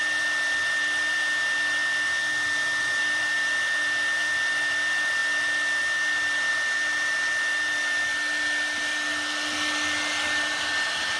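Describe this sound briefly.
CNC router spindle running at a steady high-pitched whine while its bit cuts into a log turning on the rotary axis, with a rough, continuous cutting noise.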